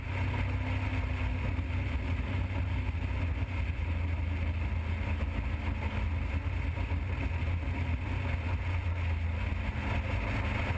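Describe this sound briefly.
Motorboat running at speed: a steady low engine drone under a continuous rush of wind and water.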